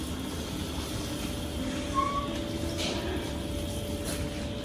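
Steady mechanical hum and rumble of kitchen machinery, with a brief higher tone about two seconds in and a sharp click about three seconds in.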